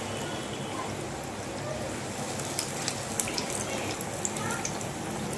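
A kandarappam fritter deep-frying in hot oil: a steady sizzle with scattered small crackles and pops.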